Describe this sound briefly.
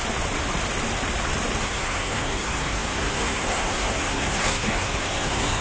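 Mountain brook flowing.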